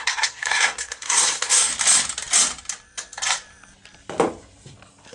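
Light metallic clinking and rattling, a quick run of clicks lasting a few seconds, then one sharp click about four seconds in: a metal lever-lock impression pick being handled and readied at the lock.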